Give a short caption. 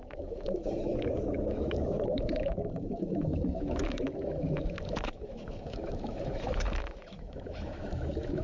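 Muffled gurgling and rumbling water noise heard through a GoPro's waterproof housing, with scattered sharp clicks and knocks.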